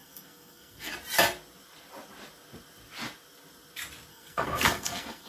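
A few short scraping and rubbing sounds of cookware and utensils being handled, three of them louder than the rest.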